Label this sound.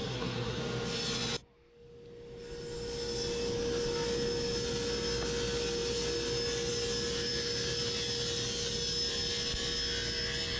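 table saw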